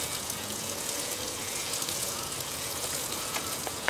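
Wood fire burning with dirty engine oil in a metal mesh fire pit: a steady hiss, with a couple of small crackles near the end.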